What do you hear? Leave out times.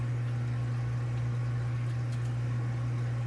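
A steady low hum over an even hiss, unchanging throughout, with a few faint clicks.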